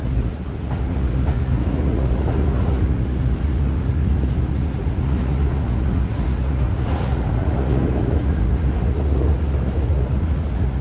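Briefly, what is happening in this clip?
Railway carriage rolling along the track: a steady low rumble of wheels on rail, with a few scattered clicks.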